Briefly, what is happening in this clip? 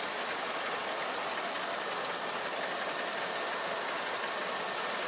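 Kubota ER470 combine harvester running steadily while harvesting rice: a continuous dense mechanical clatter of engine and working mechanism, with a faint steady whine.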